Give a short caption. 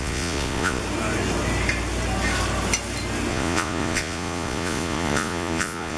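Tteokbokki rice cakes frying in oil on wide black pans, a steady sizzle under frequent irregular clicks and scrapes of a metal spatula and tongs against the pans as they are stirred and scooped.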